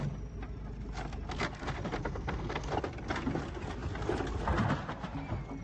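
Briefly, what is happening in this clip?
A JCB backhoe loader's diesel engine running under load while its backhoe arm tears into a wooden building, with repeated cracks and crashes of splintering timber and falling boards.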